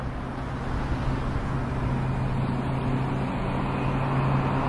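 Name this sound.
excavator engine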